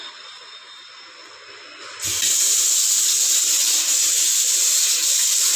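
Kitchen tap turned on about one and a half seconds in, water running steadily into a stainless steel sink bowl, then shut off just before the end.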